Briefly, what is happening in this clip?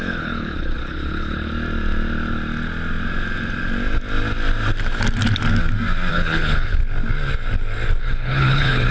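Honda CRF250X dirt bike's single-cylinder four-stroke engine running while the bike rides through a river.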